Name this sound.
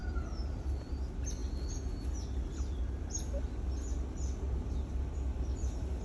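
otter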